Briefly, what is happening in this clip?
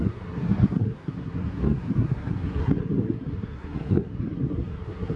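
Wind buffeting the microphone of a handheld camera, an uneven low rumble that flutters throughout.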